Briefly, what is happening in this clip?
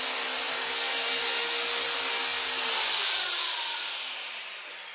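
Esky Honey Bee King V3 electric RC helicopter running with a steady high motor whine and rotor noise.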